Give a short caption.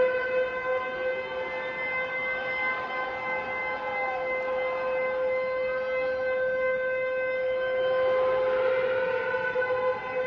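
A siren-like wail.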